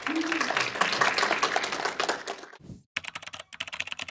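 A small audience clapping, the separate claps distinct. The clapping breaks off briefly about three seconds in, then picks up again.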